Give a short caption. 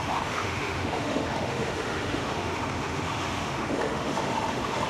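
Engine of a Craftsman 19.5 horsepower lawn tractor running steadily under way.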